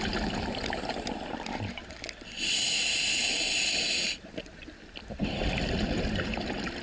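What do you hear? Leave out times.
Scuba diver breathing underwater through an open-circuit regulator: a hissing inhale.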